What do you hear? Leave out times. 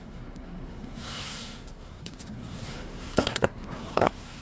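Rustling and scraping of something being handled, in several swells.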